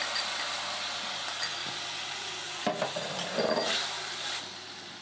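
Ground spice paste frying in hot oil in a steel wok, sizzling hard just after the bowl-rinsing water has gone in; the steady hiss fades toward the end. About two and a half seconds in, a metal spatula stirs and scrapes against the wok.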